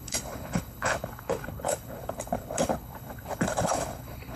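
Irregular light taps, clicks and crinkles of hands handling and turning a shrink-wrapped cardboard trading-card blaster box.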